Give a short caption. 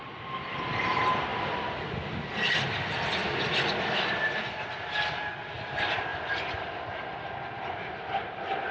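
Boeing 777-200 twin-engine jet airliner taking off at full thrust.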